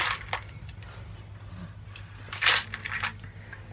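A person chewing a candy-coated M&M, quiet scattered crunches with the loudest a short burst a little under three seconds in, over a faint steady low hum.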